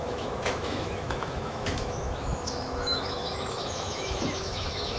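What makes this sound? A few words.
bird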